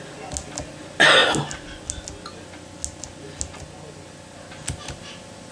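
Scattered sharp clicks of a computer mouse and keyboard as presentation slides are flipped through. One short, loud noisy burst comes about a second in.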